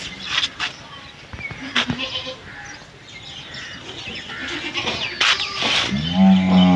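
One drawn-out animal call, about a second long, near the end. Before it there is faint background with a couple of sharp clicks.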